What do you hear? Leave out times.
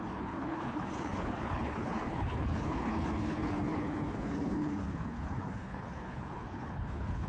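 City-centre road traffic: a steady hum of vehicles driving past.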